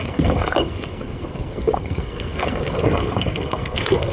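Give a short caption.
Kayak paddle strokes in the water.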